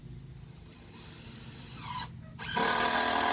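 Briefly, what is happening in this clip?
A power tool, most like a drill, whirring.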